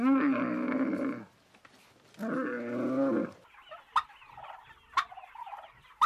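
A camel bellowing twice, each call about a second long. From about three and a half seconds in, helmeted guineafowl take over, chattering, with sharp, loud calls roughly once a second.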